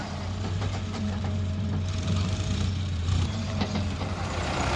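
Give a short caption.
Diesel engines of a farm tractor and a backhoe loader running, the engine note shifting in pitch a few times, with people's voices talking over it.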